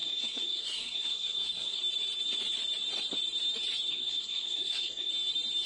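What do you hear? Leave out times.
Semi-automatic KN95 mask body making machine running: a steady high-pitched whine with scattered clicks and a lower tone that wavers up and down.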